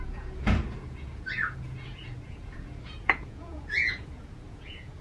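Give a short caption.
Hot water from a kettle trickling steadily onto ground coffee in a cloth coffee strainer, faint under everything else. Over it a bird chirps.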